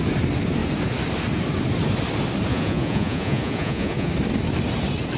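Surf breaking and washing up the beach, with wind buffeting the microphone in a steady rumble.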